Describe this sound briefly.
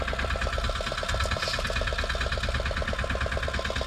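Small fishing boat's outboard motor running steadily at low speed.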